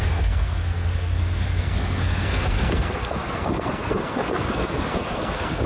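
Road noise inside a 1958 Edsel Citation on the move: a strong low rumble of engine and tyres, with wind on the microphone. About halfway through, the rumble turns rough and uneven as the car rolls onto a steel bridge deck.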